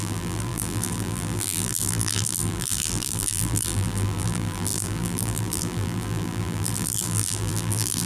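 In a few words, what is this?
laptop parts handling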